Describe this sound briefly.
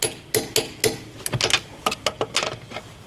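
Runs of sharp metallic clicks, several quick clicks at a time, as the lug bolts are fitted and run in on the rear wheel of a Mercedes ML350 with a hand tool.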